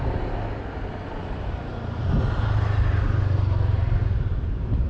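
Strong wind buffeting the microphone with a rushing noise. A low, steady engine-like drone joins about two seconds in.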